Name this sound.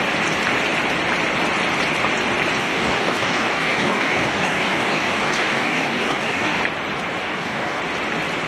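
rain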